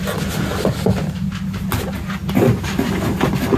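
Light handling noises: a few short clicks and knocks as a boxed figure in plastic packaging is set down and items are moved on a table, over a low steady hum.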